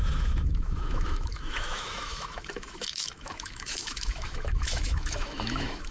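Wind rumbling on the microphone over water washing and trickling among breakwater rocks, with a couple of short splashy hisses about three and five seconds in.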